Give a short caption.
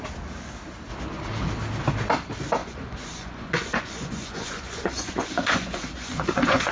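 Rubbing on wooden deck planks as a gloved hand works oil into the wood.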